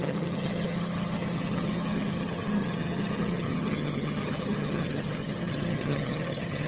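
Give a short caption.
Antique tractor engines running.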